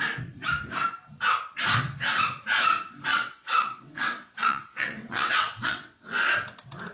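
A puppy yapping over and over in short, high barks, about two a second, which stop abruptly near the end.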